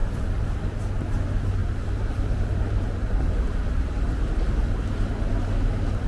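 Steady low rumble of road traffic, with buses running on the road alongside; no single sound stands out.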